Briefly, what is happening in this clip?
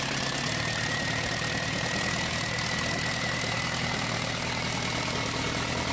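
Rolls-Royce Meteorite V8 engine running on a test stand.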